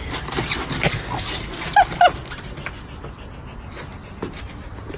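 Two short, high-pitched yelps from a dog, about a third of a second apart, amid light knocks and rustling.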